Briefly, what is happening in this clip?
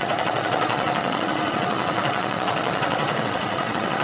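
Wood lathe running with a square blank spinning, a steady hum with a fast, even flutter.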